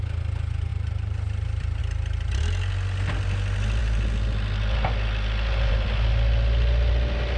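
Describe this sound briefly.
1989 Case 580K backhoe's four-cylinder diesel engine running as the machine pushes deep snow with its front loader bucket, the engine note shifting as it works, with a few sharp clunks along the way.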